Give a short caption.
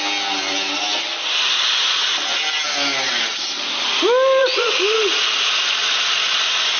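Handheld angle grinder cutting through the sheet-steel lip of a car body panel. The motor's pitch wavers as the wheel bites and eases.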